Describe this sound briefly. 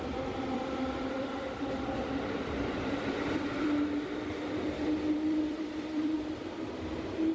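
JR East 211 series electric train pulling out along the platform: traction motor and gear whine climbing slowly in pitch as it gathers speed, over the rumble of wheels on rails.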